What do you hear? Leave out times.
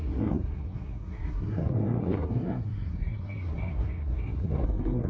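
Wind buffeting the camera microphone in flight, loud and gusting in surges, with an XC Tracer Maxx variometer beeping over it.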